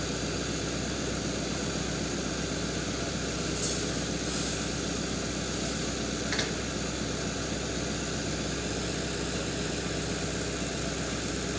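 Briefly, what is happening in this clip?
Hitachi Zaxis excavator's diesel engine idling steadily, heard close, while its bucket is held still. A few faint clicks of shovels on concrete come through now and then.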